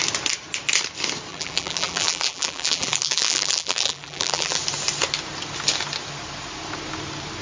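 Plastic packaging being crinkled and torn open by hand: a dense run of sharp crackles that dies away about five seconds in.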